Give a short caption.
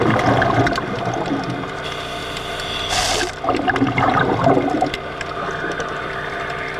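Underwater sound of scuba divers breathing through regulators.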